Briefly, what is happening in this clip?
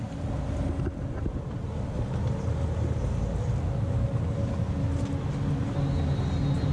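Street ambience: a steady low rumble of traffic.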